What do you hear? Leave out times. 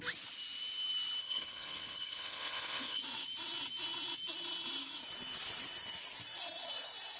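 Dremel rotary tool running at high speed, drilling and cutting through a plastic trim panel, a steady high-pitched whine with the cutting noise coming and going as the bit works the plastic.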